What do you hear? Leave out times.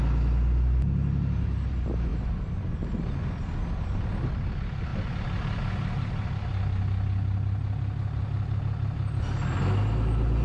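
Truck driving slowly: a steady low engine hum with road noise, the engine note shifting a few times as it slows and picks up speed.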